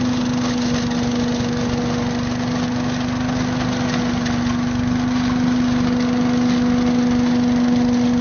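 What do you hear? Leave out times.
Billy Goat K-Series self-propelled lawn vacuum, its Briggs & Stratton engine running at a steady, unchanging speed, with the rush of air from the vacuum as it is pushed over leaves.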